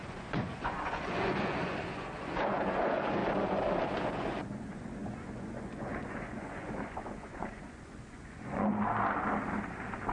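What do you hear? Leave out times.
A car driving on a road: engine running with road rumble that swells and fades as it moves.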